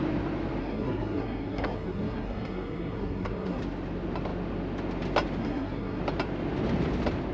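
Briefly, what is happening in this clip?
Inside a Scania truck's cab while driving through town: steady diesel engine hum and road noise.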